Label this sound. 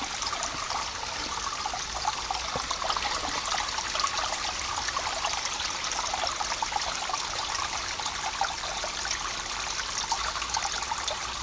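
stream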